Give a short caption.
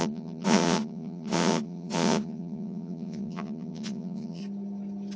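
Stick arc welding on steel.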